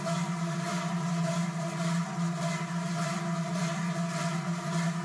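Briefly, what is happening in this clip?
Dozens of large Swiss cowbells (Treicheln) swung in unison by rows of bell-ringers: a dense, loud clanging drone with a steady, rapid beat of strokes.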